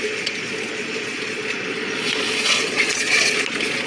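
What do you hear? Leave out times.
Steady forest background.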